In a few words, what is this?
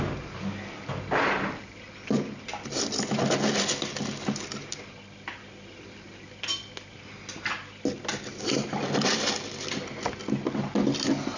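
clinking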